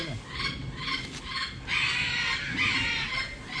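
A bird calling over and over, a steady run of short notes about two a second, with plastic wrapping crinkling in the middle.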